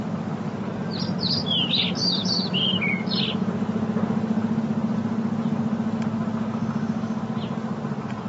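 A small songbird singing a quick, jumbled phrase of high chirps for about two seconds, then a single chirp near the end, over a steady low hum.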